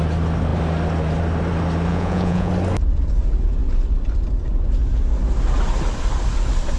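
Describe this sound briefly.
Toyota LandCruiser Troopcarrier's engine running with a steady, unchanging note.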